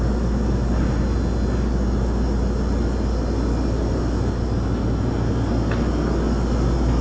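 A loud, steady low drone with a hum in it, with one faint click about five and a half seconds in.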